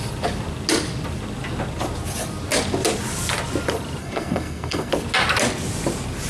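Sharp clicks and knocks of wooden chess pieces set down on a wooden board and of the chess clock being pressed in fast blitz play: one click a little under a second in, two more about three seconds in, then a quick run of about five near the end.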